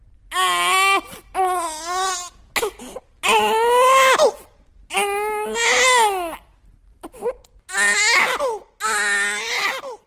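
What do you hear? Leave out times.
Newborn baby crying.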